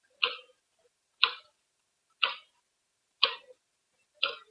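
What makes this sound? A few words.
clock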